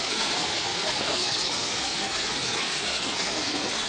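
Shallow mountain stream running over rocks in small cascades: a steady rush of water.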